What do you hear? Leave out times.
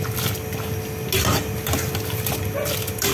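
Metal wire skimmer clinking against the aluminium pot as broccoli is stirred and lifted in boiling water: a handful of sharp knocks spaced unevenly.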